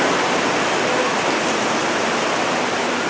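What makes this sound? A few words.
outdoor ambience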